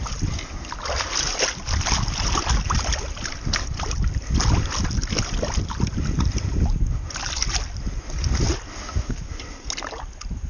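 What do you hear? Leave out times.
Hands sloshing and splashing in shallow muddy water while bedding a body-grip trap, in irregular bursts, over a low rumble of wind on the microphone.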